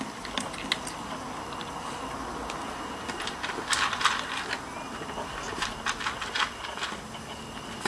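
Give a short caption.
Cats chewing dry kibble from a plastic tub: faint, irregular crunches and clicks, coming in little clusters.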